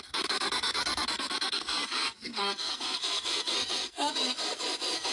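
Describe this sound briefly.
PSB7 spirit box sweeping through radio stations.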